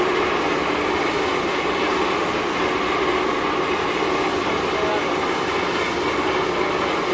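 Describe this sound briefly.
Steady, even drone of ship diesel engines, from a harbour tug and a large container ship passing close by, with several held hum tones over a rushing noise.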